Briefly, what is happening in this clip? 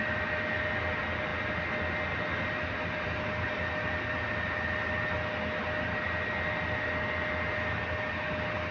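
Tugboat's diesel engine running steadily under load while towing a barge, a fast low throb with a steady whine over it.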